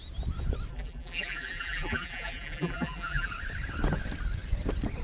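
Spinning reel being cranked, a whirring with a high steady whine for about a second and a half from about one and a half seconds in. Wind rumble on the microphone and light knocks of water against the boat run underneath.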